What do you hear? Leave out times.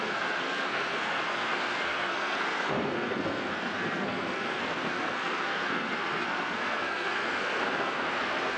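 Heavy rain pouring steadily in a rainstorm.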